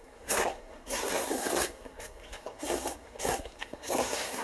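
A man slurping and chewing jjapaguri, instant black-bean-sauce noodles, from a bowl with chopsticks. There are about five short, noisy slurps with quieter chewing between them.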